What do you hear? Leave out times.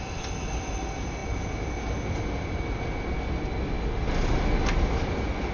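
ND5 (GE C36-7) diesel-electric locomotives hauling freight trains past: a steady rumble of engine and wheels on rail, with steady high-pitched squealing tones from the wheels.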